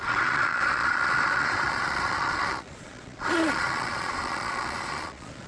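Mouth-inflating a Doite Eagle XP inflatable sleeping pad through its valve: a long blow of about two and a half seconds, a quick sharp breath drawn in about three seconds in, then a second, quieter blow.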